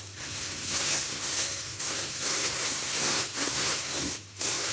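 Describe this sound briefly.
Aluminium foil crinkling and crumpling, on and off, as it is folded and pressed by hand around a parcel wrapped in large leaves. A faint steady low hum runs underneath.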